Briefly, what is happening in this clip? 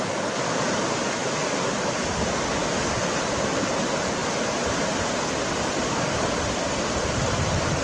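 River rapids rushing over rocks: a steady, even roar of white water.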